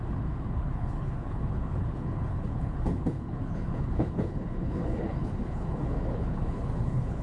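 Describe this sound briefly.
Hanshin Namba Line electric train running, heard from inside the front car: a steady rumble of wheels on rail.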